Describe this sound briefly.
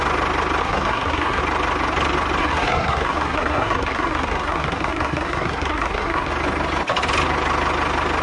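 A tractor engine running steadily, starting abruptly.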